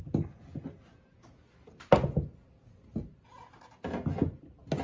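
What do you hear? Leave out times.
Copper pipe, a copper cap and metal hand tools being handled and set down on a wooden workbench: irregular knocks and clatters.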